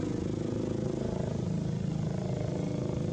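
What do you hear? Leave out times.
A motor engine running steadily, with a continuous low hum, mixed with people's voices.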